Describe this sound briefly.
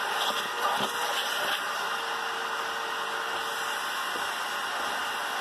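Shop vacuum running steadily with a constant rushing noise.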